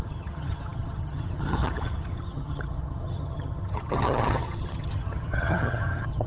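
A hooked fish splashes at the water's surface about four seconds in, over a steady low wind rumble on the microphone.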